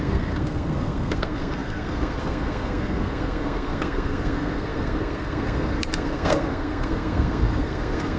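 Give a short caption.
Riding noise from an e-bike rolling along an asphalt path: wind rumbling on the action camera's microphone and the tyres on the pavement, with a steady hum underneath. A few sharp clicks and knocks.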